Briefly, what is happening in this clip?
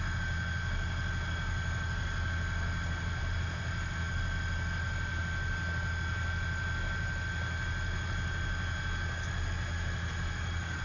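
2TE10M diesel locomotive's two-stroke diesel engine running steadily under way, a deep drone with a steady high-pitched whine over it, heard from inside the cab.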